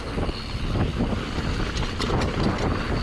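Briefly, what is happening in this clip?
Mountain bike ridden fast down a dirt enduro trail: a loud, uneven rumble of wind on the microphone and tyres on dirt, with frequent knocks and rattles as the bike hits bumps and jumps.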